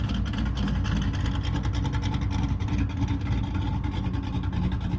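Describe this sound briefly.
A pickup truck's engine running close by: a steady, loud, deep exhaust rumble that swells a little now and then.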